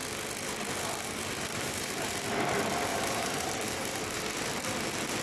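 Robotic MIG welding arc on steel plate, a steady crackling hiss that stops abruptly near the end as the weld ends.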